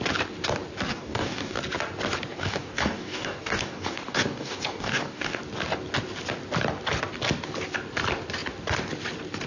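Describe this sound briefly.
A deck of oracle cards being shuffled by hand.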